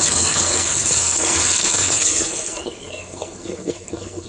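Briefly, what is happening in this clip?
Buttermilk pouring in a thick stream onto chopped leaves in a plastic drum, a steady gushing splash, with crickets chirring.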